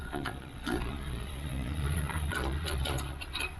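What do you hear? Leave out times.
Wheel nuts on a Maruti Gypsy's rear-mounted spare wheel being undone with a hand socket wrench: irregular metallic clicks and rattles of the socket on the nuts.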